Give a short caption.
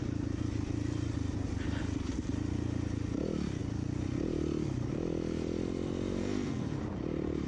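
Off-road dirt bike engine under race riding.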